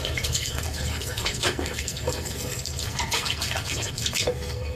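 Bathroom tap running into a sink while hands are rinsed under it, with irregular splashes. The water cuts off near the end.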